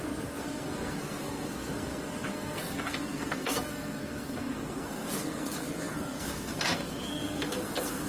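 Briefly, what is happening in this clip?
JCB 3DX backhoe loader's diesel engine running steadily under work.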